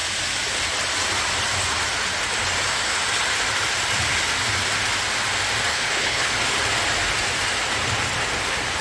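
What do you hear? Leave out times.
Lionel O-27 model trains running on tubular three-rail track.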